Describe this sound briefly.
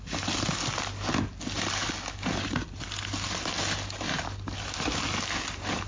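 Hands pressing, squeezing and stretching a tray of powder-dusted fluffy slime, giving crunchy, crackling squishes with each press.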